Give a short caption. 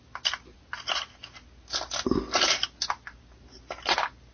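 Steel drill bits clinking and rattling in a plastic drill bit index case as a bit is slotted back in and the case is handled.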